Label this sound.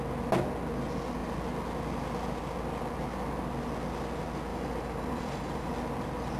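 background hum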